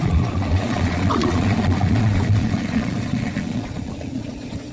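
American Standard Champion toilet flushing with the handle released: a rush of water as the bowl empties, fading over about three seconds into the quieter sound of the refill. The owner finds the flush too short.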